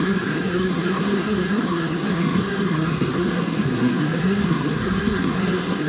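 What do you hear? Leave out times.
BR Standard Class 5 steam locomotive 73156 on the move, a steady rushing running noise with no distinct exhaust beats.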